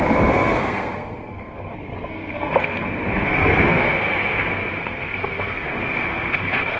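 Shallow surf washing and sloshing around a camera at the waterline, swelling twice as small waves roll in, with splashing from a dog wading through the shallows.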